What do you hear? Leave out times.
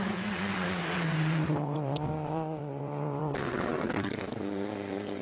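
Hill-climb race cars' engines revving hard as the cars accelerate past one after another, the pitch climbing and dropping back with each gear change.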